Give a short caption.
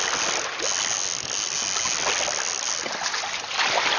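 A fishing reel being cranked in long spells as a hooked fish is reeled in to the kayak, its gears whirring steadily, with wind and choppy water washing against the hull.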